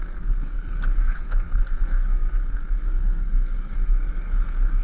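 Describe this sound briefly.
Dirt bike's engine running steadily while riding over a bumpy, rocky trail, with a constant heavy low rumble underneath.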